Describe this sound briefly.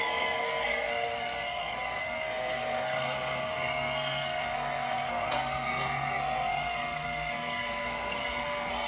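Harig 618 surface grinder's spindle motor running, a steady whine of several pitches with the grinding wheel spinning free.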